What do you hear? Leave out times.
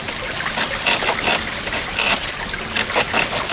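Creek water trickling and splashing, with irregular sharper splashes.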